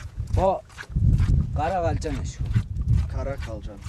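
Goats bleating in short, wavering calls, mixed with women's voices speaking Tuvan, over a low rumble of wind on the microphone.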